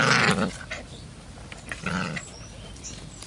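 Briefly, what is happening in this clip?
Two puppies play-fighting.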